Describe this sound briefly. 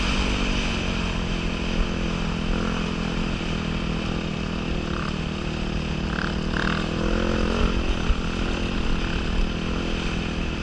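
A 450-class dirt bike's single-cylinder engine running while riding, its pitch rising and falling as the throttle is opened and closed, with several strong rev-ups. Wind buffets the helmet-mounted microphone throughout.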